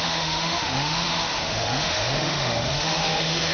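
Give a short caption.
Chainsaws revving up and down again and again as they cut through a logjam of trunks and branches.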